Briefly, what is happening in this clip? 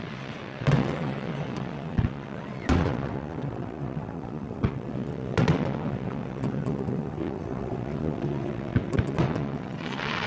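Aerial fireworks display bursting.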